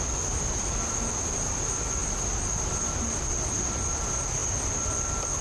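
Insects trilling in one steady high-pitched drone, over a low outdoor rumble.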